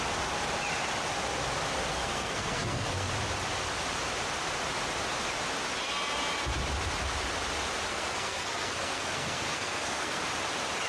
Penrith, UK - Under the M6 at Low Borrow Bridge, Tebay
Traffic overhead on the busy M6 motorway with drips falling down, Borrow beck flowing nearby, sheep under the motorway and Jackdaws nesting above.
16 May 2022, ~10:00